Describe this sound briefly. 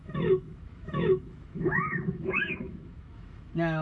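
Sampled guitar fret noises played from the keys of a Korg Pa-series arranger keyboard: a run of short string squeaks and finger-slide glides, mostly rising, a few arching up and down, in small clusters.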